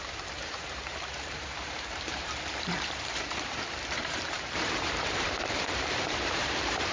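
Heavy rain falling: a steady hiss with scattered drop ticks, getting louder about four and a half seconds in.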